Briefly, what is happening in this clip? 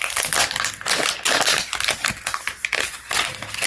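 Pokémon booster pack's foil wrapper crinkling and tearing as it is ripped open and the cards are slid out of it: an irregular run of sharp crackles.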